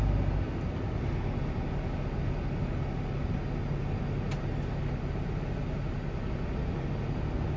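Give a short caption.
Semi-truck tractor's diesel engine heard from inside the cab as the truck rolls slowly across a yard.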